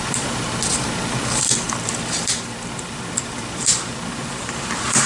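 Fingernails and a small paper sticker on a planner page: a handful of sharp, separate clicks and taps as the sticker is pressed into place, then a denser paper rustle near the end.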